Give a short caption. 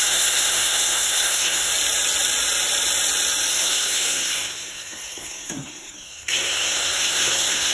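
Small angle grinder cutting through the plastic housing of a Cuisinart SCO-60 electric can opener.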